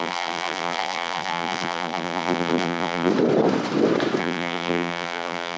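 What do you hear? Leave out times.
Thoroughbred horse trotting on a sand arena, its hoofbeats thudding in a steady two-beat rhythm.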